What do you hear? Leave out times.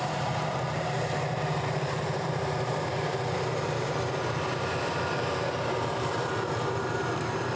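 Norfolk Southern diesel helper locomotives passing close by, led by unit 3345.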